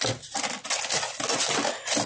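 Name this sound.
plastic bag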